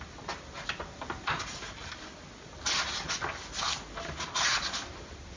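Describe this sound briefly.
Paper pages of a book being leafed through and rustled by hand: a few light ticks first.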